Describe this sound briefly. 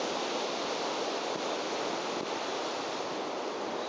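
Steady rush of ocean surf mixed with wind on the microphone.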